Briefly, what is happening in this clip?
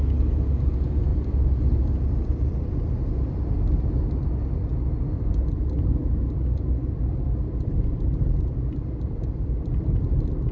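Car driving at highway speed, heard from inside the cabin: a steady low rumble of engine and tyres on the road.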